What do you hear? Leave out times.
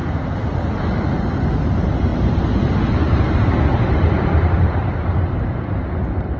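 Jet engines of a Royal Bhutan Airlines Airbus A320-family airliner landing: the engine noise swells to a loud, wide rush as the plane rolls out on the runway.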